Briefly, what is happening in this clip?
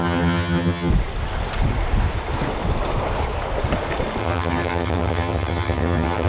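Strong gusting wind buffeting the microphone in a deep, rumbling roar, with surf washing in underneath.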